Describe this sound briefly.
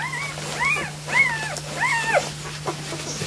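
Newborn flat-coated retriever puppies squeaking and whimpering as they nurse: many short, high squeaks that rise and fall.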